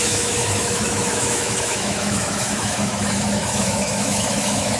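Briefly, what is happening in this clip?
Steady hum of machinery running.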